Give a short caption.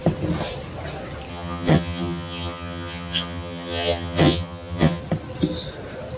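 Close-up wet mouth sounds of eating by hand: scattered lip smacks and moist clicks.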